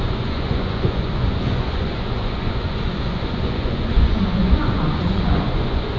THSR Yunlin Station, Taiwan - Walking at the station
Station Message Broadcast, Walking at the station, From the station hall, To the station platform, Escalator